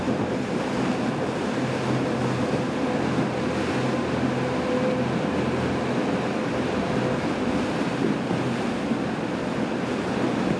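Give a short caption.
Rough, churning canal water rushing and breaking in standing waves, with the outboard engines of passing motorboats running low under it.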